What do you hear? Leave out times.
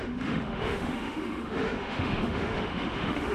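Mountain bike riding fast downhill: wind rushing over the camera microphone and a rumbling, rattling noise with frequent clicks from the tyres and bike over the trail.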